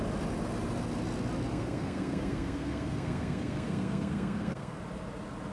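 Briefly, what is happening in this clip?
Mercedes-Benz OH 1526 coach passing close, its diesel engine running steadily with tyre noise.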